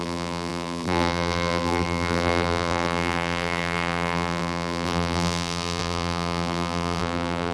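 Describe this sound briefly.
Automated sheet-metal panel bender and its suction-cup manipulator working a steel sheet.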